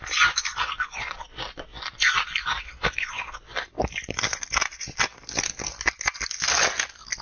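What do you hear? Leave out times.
Close-miked ice crunching and chewing: a dense, continuous run of sharp cracks and crackles as pieces of a frozen ice bowl and blue shaved ice are bitten and chewed.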